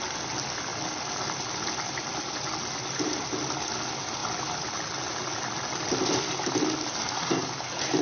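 Chicken curry gravy boiling in a pan on the stove: a steady bubbling hiss, with a few brief louder moments in the second half.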